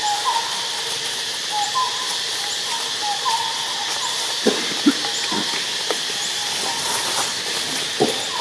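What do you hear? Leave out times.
Forest ambience: a steady high drone of insects.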